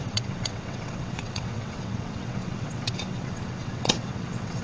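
Scattered light clicks of a knife blade working the thin aluminium wall of a Foster's beer can, slitting and tearing it away from the cook-pot ring, the sharpest click about four seconds in. A steady low hum runs underneath.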